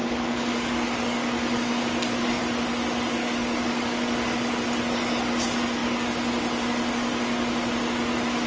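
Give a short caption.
Steady low electrical hum with faint background hiss.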